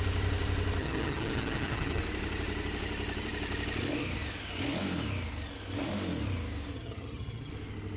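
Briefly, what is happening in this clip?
KTM 1290 Super Adventure's V-twin engine idling steadily.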